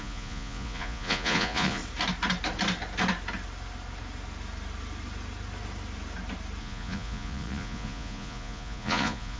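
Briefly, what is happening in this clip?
Massey Ferguson 35 tractor engine running steadily while powering a backhoe attachment digging a trench.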